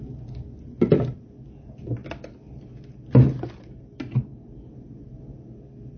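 A few short knocks and clicks, the loudest about three seconds in, over a faint low hum.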